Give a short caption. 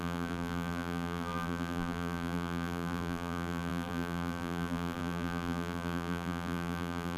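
Car engine idling steadily, a low, even rumble with no change in pitch.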